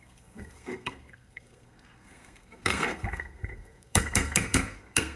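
A metal spoon stirring thin lentils and water in a stainless-steel saucepan, quietly at first. About three-quarters of the way through comes a quick run of sharp metal clinks of the utensil against the pot.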